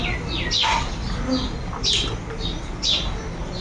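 A small bird chirping over and over: short, high, falling chirps about once a second, over the soft chewing and mouth sounds of someone eating rice by hand.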